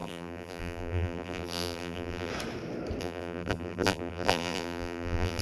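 Cardboard toy box being opened by hand: rustling and scraping of the packaging, with several sharp clicks and snaps as it is pried open.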